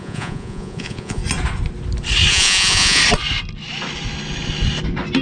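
Electric blind rivet tool pulling a pop rivet: its motor runs for about a second and ends in a sharp snap as the rivet's mandrel breaks off, the rivet set. A few lighter clicks of the tool being fitted on and handled.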